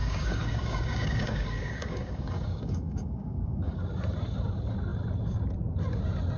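Small electric motor and gears of an Element Enduro Sendero RC crawler truck running as it crawls over loose sandy dirt, with one sharp click about a second in.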